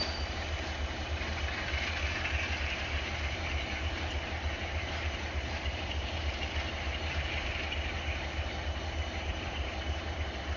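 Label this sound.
train wheels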